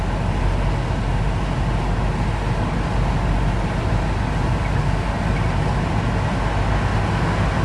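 Steady low drone of a moving car heard from inside the cabin: engine and tyre noise running evenly while driving.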